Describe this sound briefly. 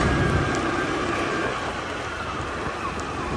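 Motorbike on the move.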